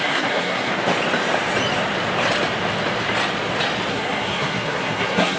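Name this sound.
train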